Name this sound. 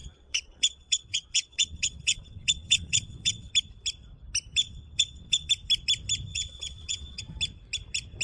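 oystercatcher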